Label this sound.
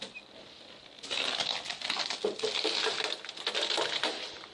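footsteps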